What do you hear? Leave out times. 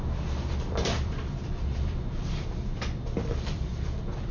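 Paper being handled close to the microphone: scattered light clicks and knocks, a few sharper ones, over a steady low room hum.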